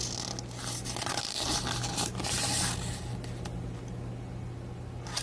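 A folded paper flyer being unfolded and handled, rustling and crinkling, busiest in the first three seconds and then quieter, with a few small clicks.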